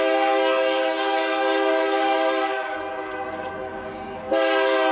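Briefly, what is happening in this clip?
Multi-chime air horn of a BNSF SD70MAC diesel locomotive leading a train, sounding a series of long and short blasts as it approaches.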